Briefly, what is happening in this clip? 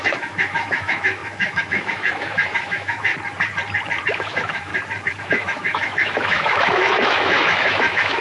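A flock of birds calling over one another in many short, quick squawks.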